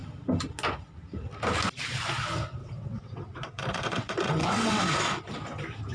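Handling noise from the opened back of a CRT television: a few sharp clicks and knocks, and two stretches of rustling or scraping, the longer one about four seconds in.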